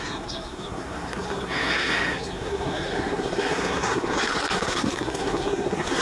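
Small birds chirping in short, high calls, over footsteps on the trail, with a brief rustle about two seconds in.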